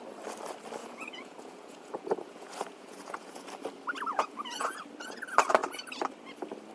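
Sped-up time-lapse audio of a trampoline being taken apart: quick clicks and clatters of the steel frame, with short, high chirpy squeaks.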